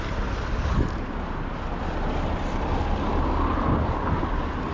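Steady wind rush and rumble on the microphone with rolling road noise from a scooter riding along a town street.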